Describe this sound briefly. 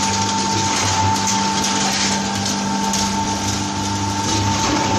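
Electric-motor-driven clay crusher running with a steady whine and hum.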